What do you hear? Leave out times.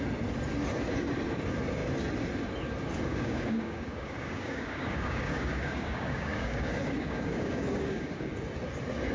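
SCT freight train's wagons rolling past close by: a loud, steady rumble of steel wheels on rail with clickety-clack over the joints.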